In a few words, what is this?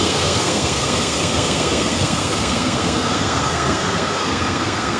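waterfall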